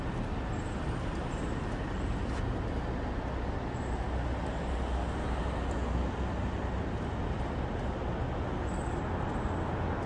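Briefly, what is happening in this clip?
Steady street traffic noise, an even hum of passing road vehicles.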